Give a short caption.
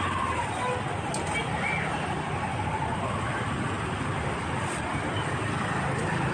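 Busy street ambience.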